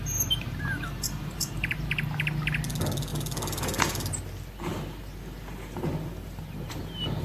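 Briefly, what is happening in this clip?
Silicone spatula stirring a thickening milk and cornflour pudding in an enamel pot, scraping and tapping against the sides and bottom.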